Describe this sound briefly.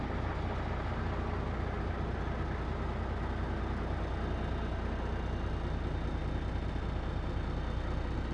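Mack CF fire engine idling steadily, a constant low engine rumble.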